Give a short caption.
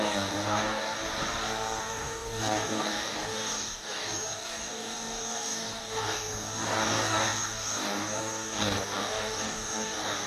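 Gartt 450L DFC electric radio-controlled helicopter flying.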